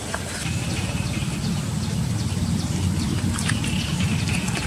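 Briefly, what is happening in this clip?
Dog eating rice from a plastic bowl: scattered small chewing and mouth clicks over a steady low rumble.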